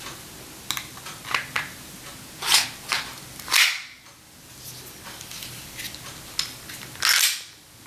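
Gas blowback airsoft pistol being handled: a few small clicks, then louder sharp clacks, one about three seconds in and two close together near the end.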